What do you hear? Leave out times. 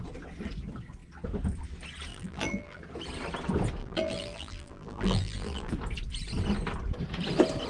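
Sea water lapping and slapping against a small boat's hull, with irregular knocks and surges.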